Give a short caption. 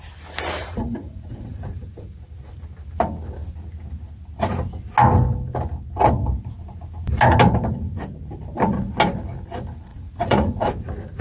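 Spare-tire lowering rod, a two-piece metal extension, knocking and scraping against the spare-tire hoist as it is worked onto the hoist's shaft end. It is a string of irregular clunks and clicks.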